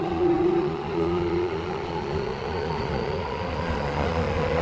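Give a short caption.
Keikyu 1000 series train's Mitsubishi IGBT-VVVF inverter and traction motors, heard from inside the car, whining in several tones that rise steadily in pitch as the train pulls away and accelerates, over wheel and rail running noise.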